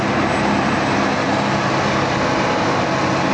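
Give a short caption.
Jenz truck-mounted wood chipper with 34 cutter blades running under load, chipping logs fed in by a crane grapple. It is a loud, steady machine noise throughout.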